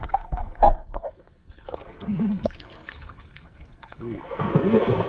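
Water splashing and sloshing as a catfish is hauled out of the river by hand, with scattered knocks at first and the splashing swelling over the last second.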